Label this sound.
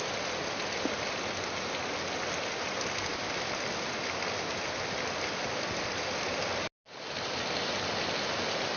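rain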